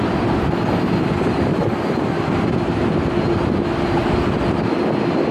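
Rolls-Royce Trent XWB turbofan engines of an Airbus A350 at takeoff thrust as it climbs away: steady jet noise with a held humming tone underneath.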